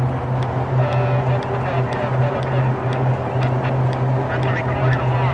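Steady low hum of idling emergency vehicles, with a faint murmur of voices in the background.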